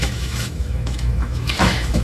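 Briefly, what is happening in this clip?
Small handling sounds of paper crafting on a tabletop: paper and supplies shifting.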